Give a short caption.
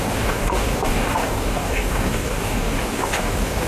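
Sea water lapping and trickling against a small inflatable boat over a low steady rumble, with small scattered clicks and ticks.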